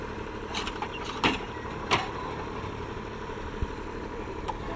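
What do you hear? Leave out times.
Engine of a clay-brick making machine running steadily, with a few sharp knocks and clanks now and then.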